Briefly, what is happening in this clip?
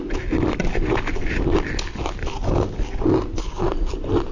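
Close-up crunching and chewing of frozen sweetened purple ice.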